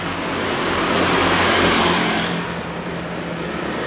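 A vehicle passing by on the road: its noise swells to a peak about two seconds in, then fades away.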